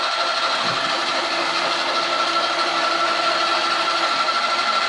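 Sichler NC-5725 robot vacuum running: a steady whir of its motors with a thin, even whine.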